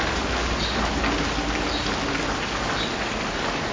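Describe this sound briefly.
Steady rain falling, with many individual drops ticking close by.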